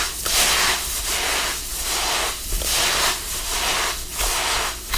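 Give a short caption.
Hands squeezing and kneading damp red sand in a basin.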